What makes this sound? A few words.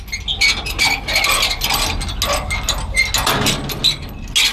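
trailer jack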